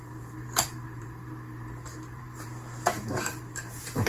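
Hands threading a household sewing machine: a sharp click a little under a second in, then a few light clicks and taps near the end, over a steady low hum.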